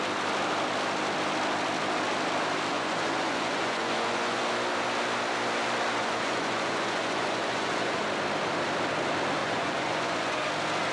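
Vehicle engine running steadily under a loud, constant rushing noise; around the middle a set of engine tones rises and then falls in pitch.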